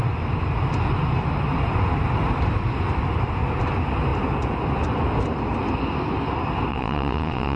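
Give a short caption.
Panavia Tornado's twin RB199 turbofans in full afterburner on the takeoff roll.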